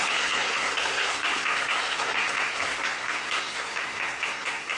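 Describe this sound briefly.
Audience applause in a lecture hall, many people clapping.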